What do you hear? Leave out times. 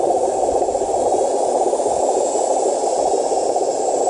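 Steady running noise of a homemade radio-controlled Hino 500 dump truck driving loaded over sand: an even, unchanging whirr with no distinct pitch.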